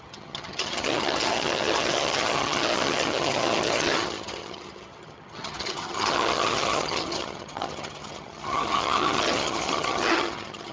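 Outdoor street noise that swells up and fades away three times, with short clicks in the louder stretches.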